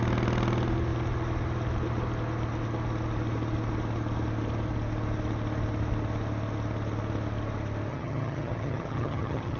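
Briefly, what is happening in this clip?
Kawasaki W800's air-cooled 773 cc parallel-twin engine idling steadily through its exhaust, swelling slightly a couple of times.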